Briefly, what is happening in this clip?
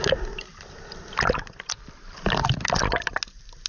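Water sloshing and gurgling close to the microphone, with irregular knocks and scrapes.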